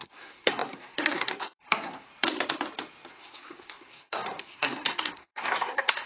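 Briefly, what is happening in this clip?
Golf balls running down a homemade wooden golf-ball run, knocking and clacking against the boards, ramps and drops in quick, irregular succession.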